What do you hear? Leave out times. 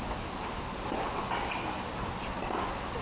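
Tennis ball in a rally on a hard court.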